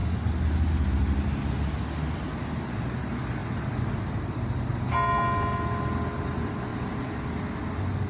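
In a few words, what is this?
bell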